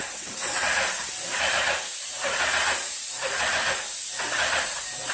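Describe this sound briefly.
Airless paint sprayer spraying a ceiling through a pole gun.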